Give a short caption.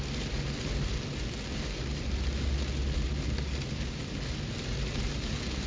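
Heavy rain hitting the roof and windshield of a moving car, heard from inside the cabin, over a steady low rumble of tyres and engine on the wet road.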